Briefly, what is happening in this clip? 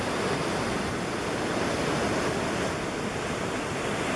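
Ocean surf breaking and washing up a sandy beach: a steady rush of waves that eases briefly a couple of times.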